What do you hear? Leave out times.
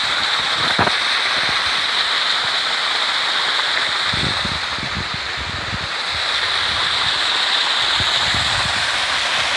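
Small, low-flow waterfall pouring into a rock pool.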